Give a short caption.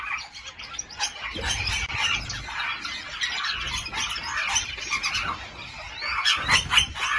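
A small flock of caged canaries and finches chirping, calling and warbling over one another in a continuous, busy chatter.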